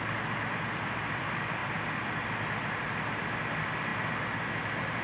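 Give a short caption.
Several antique fire engines running their engines hard to drive their pumps, a steady drone mixed with the hiss of water streams spraying from their deck guns.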